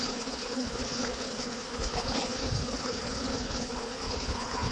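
Honeybees buzzing in a steady, even hum: a whole apiary in busy foraging flight around the hive entrances.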